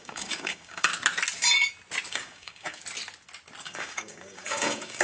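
Scattered clicks, clinks and scuffs of footsteps and handling among debris on a littered floor, with a brief squeak about one and a half seconds in.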